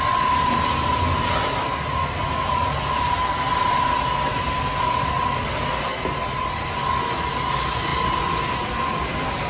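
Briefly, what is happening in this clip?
Carpet-cleaning extraction wand being pushed over carpet, its suction making a steady rushing, rattling noise with a high whine.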